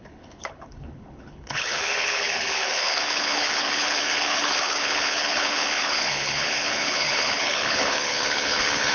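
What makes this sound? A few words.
hammer drill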